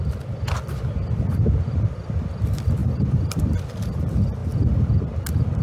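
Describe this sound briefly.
Wind rumbling and buffeting on the microphone outdoors, rising and falling in gusts.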